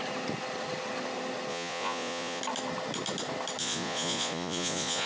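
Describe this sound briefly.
Hand work on a wooden chair frame.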